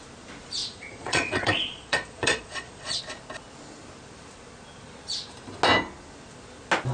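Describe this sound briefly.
Steel lawnmower parts clinking and knocking as a side frame and pins are fitted by hand onto the cutting cylinder.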